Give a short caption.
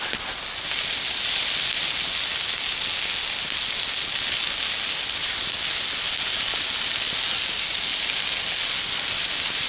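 Steak sizzling on a hot flat rock over a campfire.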